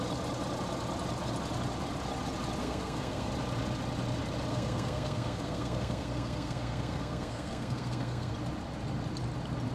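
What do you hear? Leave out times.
Small narrow-gauge diesel locomotive's engine running steadily with a low, even hum.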